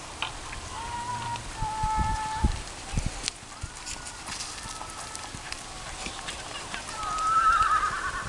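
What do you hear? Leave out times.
A horse galloping a barrel-racing pattern on arena dirt, its hoofbeats thudding unevenly as it runs and turns.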